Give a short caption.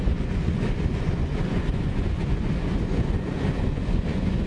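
Steam-hauled train behind Britannia-class locomotive 70013 running at speed, heard from a carriage window: a loud, steady rush of running noise with rapid clickety-clack of the wheels over the rail joints.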